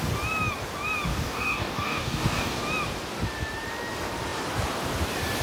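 Surf and wind buffeting the microphone. Over it a bird calls repeatedly, a run of short arched notes about twice a second, then two longer level notes near the end.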